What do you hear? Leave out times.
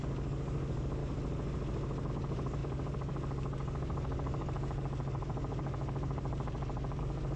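Helicopter in flight: a steady, unchanging rotor and engine drone with a strong low hum.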